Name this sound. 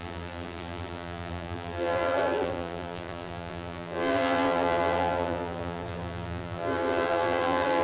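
train horn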